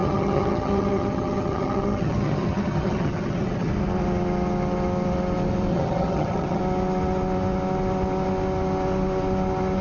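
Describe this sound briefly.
Kawasaki ZX-6R sport bike's inline-four engine running hard with no pause.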